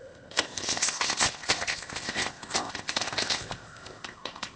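Plastic wrapper of a small toy figure crinkling as it is unwrapped: about three seconds of dense crackling, then a few lighter crackles near the end.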